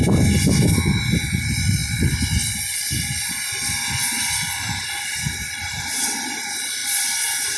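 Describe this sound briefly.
Two standing steam locomotives hissing steam.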